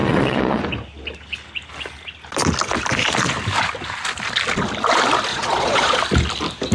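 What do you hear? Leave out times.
Plastic Viking Profish GT fishing kayaks being pushed off a gravel bank into shallow water: hulls scraping over stones.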